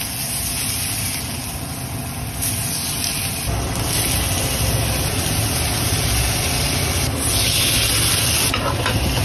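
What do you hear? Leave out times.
Pork steaks sizzling on a hot grill pan and sizzling plate, a steady hiss over a low rumble.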